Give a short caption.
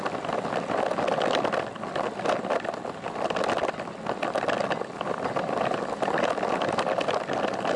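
Wind buffeting the microphone of a camera mounted on a moving bicycle, a steady fluttering rush with road and tyre noise underneath.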